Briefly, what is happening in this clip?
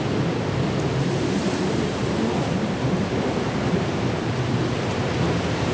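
Steady noise of breaking ocean surf, with wind rumbling and buffeting on the microphone.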